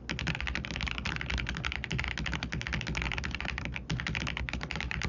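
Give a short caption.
Typing on an SPM PL87A mechanical keyboard with Sea Salt linear switches, a steady stream of keystrokes.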